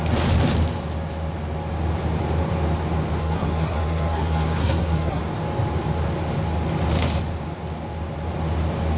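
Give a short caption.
Double-decker bus engine droning steadily as the bus drives, heard from inside the passenger deck, with a few brief knocks and rattles of the bodywork.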